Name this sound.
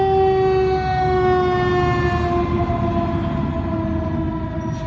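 fire truck siren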